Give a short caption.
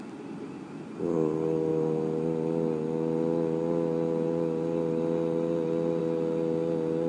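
A man chanting a mantra as one long, steady low tone.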